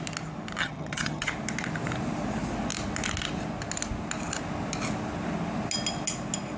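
Metal spoon scraping thick mayonnaise out of a cup into a glass bowl, with irregular clicks and scrapes of the spoon against the cup and bowl rims. A few sharper ringing taps come about five and a half seconds in.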